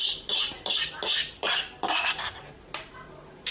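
A metal utensil scraping and tapping against a dish in short, quick strokes, about two or three a second, as shredded cheese is scooped out onto a homemade pizza.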